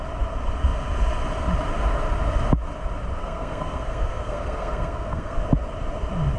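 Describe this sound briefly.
Whitewater rapids rushing loudly around a kayak as it runs the drops, with heavy rumbling buffeting from water and wind on the microphone.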